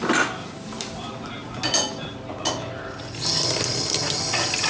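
A few clinks of kitchen dishes and utensils, then, from about three and a half seconds in, a kitchen tap running steadily into a plastic measuring cup over a stainless steel sink.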